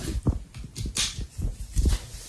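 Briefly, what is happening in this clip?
Small objects being handled close to the microphone.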